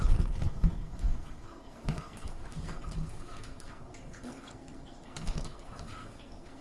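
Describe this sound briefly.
Handling noise as a camera is grabbed and moved.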